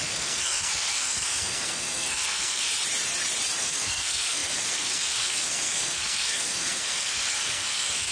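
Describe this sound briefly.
A hammer forges a red-hot steel chisel on a railway-rail anvil.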